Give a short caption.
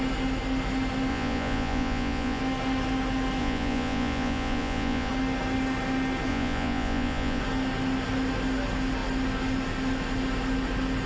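Steady, unchanging engine drone with a strong low hum and several fixed higher tones above it.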